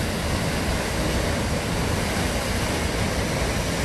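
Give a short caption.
Hardraw Force, a high single-drop waterfall, pouring into its plunge pool: a loud, steady rush of falling water.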